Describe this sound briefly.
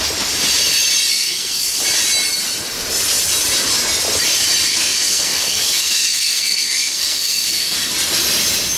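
Loaded coal hopper cars rolling past on steel wheels, clacking over the rail joints, with a high, thin squeal of wheels on the rail.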